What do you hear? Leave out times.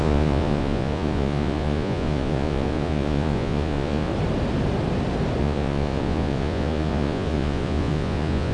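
Steady roar of a large waterfall: rushing water heard as an even, unbroken hiss, its tone shifting abruptly a few times.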